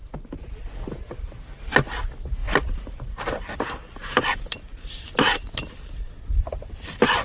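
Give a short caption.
Knife chopping green bell pepper on a wooden cutting board.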